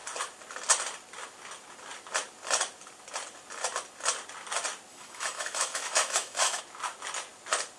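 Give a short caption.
Plastic 3x3 Rubik's cube being turned fast during a speedsolve: rapid, irregular clacking of the layers.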